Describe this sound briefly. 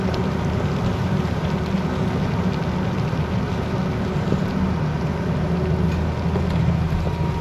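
Tata Hitachi Zaxis excavator's diesel engine running steadily under load as the machine digs, with a low hum throughout. A few sharp knocks come from the bucket working the rock and stones.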